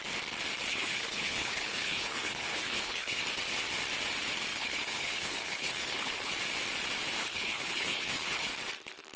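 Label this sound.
fountain firework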